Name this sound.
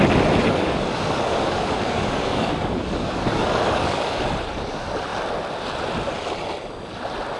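waves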